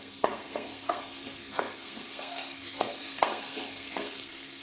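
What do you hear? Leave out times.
Onions and curry leaves sizzling in hot oil in a steel kadai, stirred with a metal spoon that clicks and scrapes against the pan several times.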